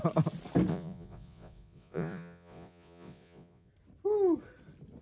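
Water pouring out of an upended pair of chest waders and splashing onto the ground at the start, followed by a few short voice sounds, one of them a brief rising-and-falling call.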